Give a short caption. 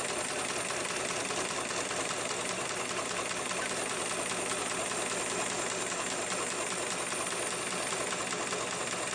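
HIGHTEX 7273PLK automatic programmable pattern sewing machine stitching heavy belt material, its needle running in a fast, even rhythm as the work clamp carries the belt through the programmed stitch pattern. A steady high-pitched whine runs over the stitching.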